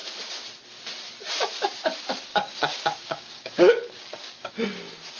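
A plastic bag crinkling and rustling as a cat thrashes around tangled in it in a bathtub, in quick irregular crackles, with a loud thump about three and a half seconds in.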